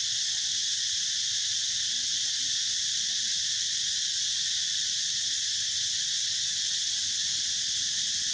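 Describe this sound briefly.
A steady, loud, high-pitched drone of an insect chorus.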